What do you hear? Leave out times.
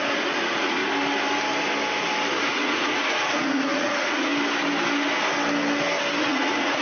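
Hoover Turbopower U2198 upright vacuum cleaner running steadily: a constant motor tone over the rush of air.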